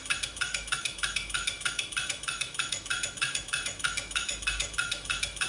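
Homemade hard-drive solenoid engine running: the head actuator lever and its wire switching contact click rapidly and evenly, about five times a second, as the spindle rotor turns.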